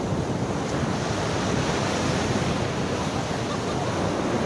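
Ocean surf breaking steadily on the shore, with wind buffeting the microphone.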